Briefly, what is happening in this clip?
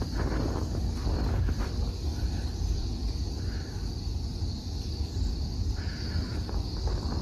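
A large flock of Bohemian waxwings giving continuous high, thin trilling calls.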